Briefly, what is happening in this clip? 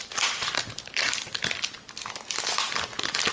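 Foil Pokémon card booster pack wrapper crinkling and crackling irregularly as it is handled and torn open by hand.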